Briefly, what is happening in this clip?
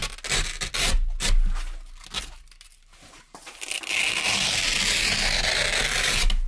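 Velcro hook-and-loop pieces being peeled off a Velcro board, ripping in quick repeated strokes.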